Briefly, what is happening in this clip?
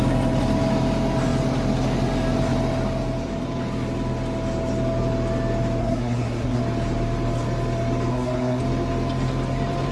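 Fendt 311 Vario tractor running, heard from inside the cab.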